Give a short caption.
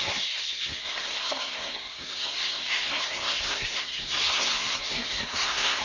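Water spraying from a handheld shower head onto a Yorkshire terrier puppy and splashing in an enamel bathtub: a steady hiss of running water.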